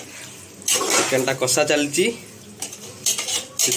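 Metal spoon scraping and knocking against the inside of an aluminium pressure cooker while stirring thick chicken curry, with a few sharp clinks.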